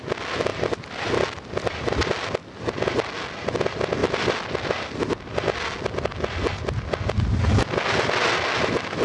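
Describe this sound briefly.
Fireworks display played backwards: a dense, continuous run of crackling and bangs from bursting shells.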